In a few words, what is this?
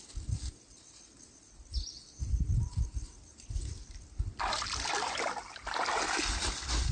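water splashing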